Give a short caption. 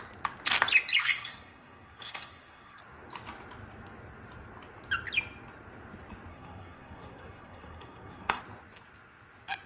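Budgerigar giving short high chirps in several brief clusters.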